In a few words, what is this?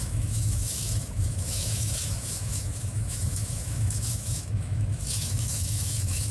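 plastic bag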